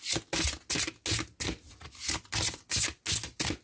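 A deck of oracle cards being overhand-shuffled by hand: quick papery swishes as packets of cards slide from one hand to the other, about three a second.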